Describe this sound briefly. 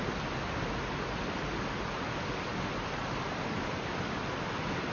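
Steady rush of river water pouring over a weir and tumbling over rocks.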